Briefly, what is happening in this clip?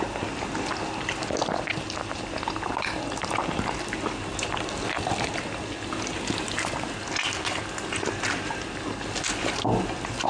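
Two people eating fufu and chicken by hand, picked up close by clip-on microphones: chewing and wet mouth sounds with scattered sharp smacks and clicks.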